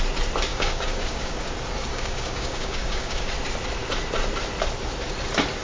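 Soft, irregular taps of a small sponge dabbing acrylic rust texture paint onto the wooden roof of a model building and blotting it on paper, over a steady low hum.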